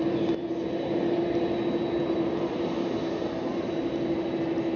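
Steady jet airliner noise on the airport apron: an even rushing hum with a held mid-pitched tone and a faint thin high whine over it.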